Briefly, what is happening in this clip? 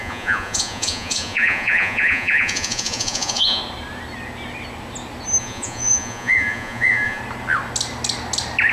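A songbird singing a continual string of short, varied phrases.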